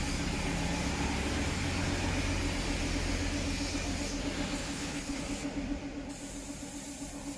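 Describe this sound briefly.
Gravity-feed compressed-air spray gun hissing steadily as it sprays finish onto wood.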